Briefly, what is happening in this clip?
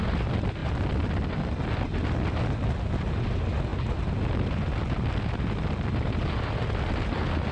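Steady rumble of a motorcycle under way, the engine running at an even pace under wind buffeting on the microphone.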